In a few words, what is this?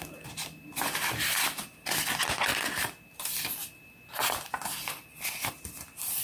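paper rustling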